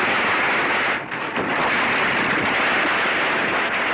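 Steady loud hiss, the surface noise of an old 1930 film soundtrack, with a brief drop in level about one and a half seconds in.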